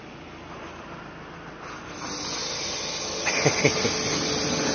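A loud, steady hiss of spraying air or water starts suddenly about two seconds in and keeps going, with a few short pitched sliding sounds over it about a second later.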